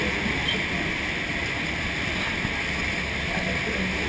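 Steady rush of wind and churning water on the open deck of a moving tour boat, with a low rumble underneath.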